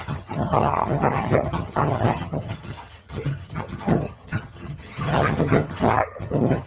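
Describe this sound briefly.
A dog barking and yipping in short, rapid bursts while it play-fights, jumping at a person's hands.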